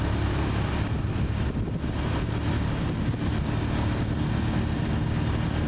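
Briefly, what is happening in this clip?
A vehicle engine running steadily on the move, with constant road and wind noise.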